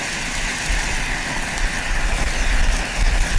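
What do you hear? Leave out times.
Red pyrotechnic distress hand flare, 13 years past its expiry date, burning with a steady hiss.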